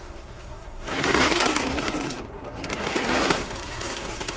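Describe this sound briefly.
Radio-controlled model Mini Cooper rolling over gritty tarmac.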